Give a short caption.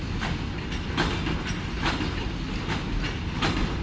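A long freight train of enclosed car-transporter wagons rolling past at steady speed. Its wheels give a continuous clickety-clack over the rail joints on top of a low rumble.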